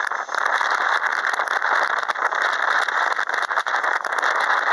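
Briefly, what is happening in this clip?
Boeing C-40A Clipper's CFM56-7 turbofan engines running as a steady rushing roar, with frequent crackles through it.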